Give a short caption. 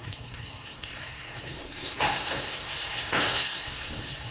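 Water poured from a jug into a hot kadai of fried-down chicken and potatoes, hissing as it hits the oil.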